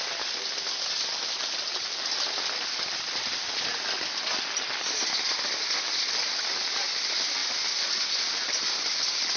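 Heavy rain mixed with small hail pelting down during an intense storm: a steady, dense hiss of countless tiny impacts.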